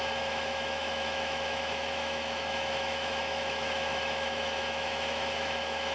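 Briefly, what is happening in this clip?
Chinese diesel heater running after ignition, its combustion-air blower fan spinning at about 4,700 rpm: a steady, even rushing hum with a few fixed whining tones.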